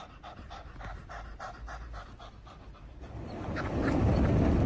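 A cat panting quickly and faintly, about four breaths a second. After about three seconds the panting gives way to a whooshing transition noise that rises steadily in loudness.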